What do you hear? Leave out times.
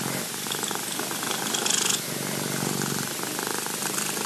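Persian cat purring steadily.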